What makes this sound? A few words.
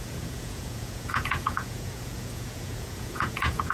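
mechanical keyboard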